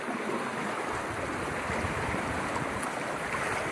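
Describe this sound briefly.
Sea water sloshing and splashing against a paddled sea kayak.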